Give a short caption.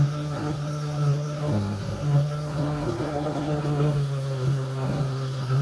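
CNC router spindle turning a 6 mm two-flute spot drill at 5000 rpm, spot-drilling 6061-T6 aluminium.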